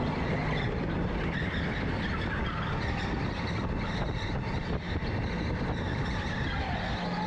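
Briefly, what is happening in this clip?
Electric go-kart running at speed, heard from on board: a steady, loud rush of motor and tyre noise as it corners.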